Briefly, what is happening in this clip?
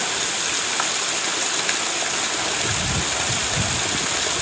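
Steady rain falling, an even hiss of many drops.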